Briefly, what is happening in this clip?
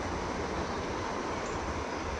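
Steady rush of river water flowing over a shallow, rocky trout stream.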